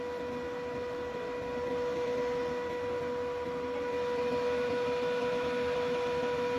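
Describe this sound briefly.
Home UPS inverter running with a steady high electrical hum.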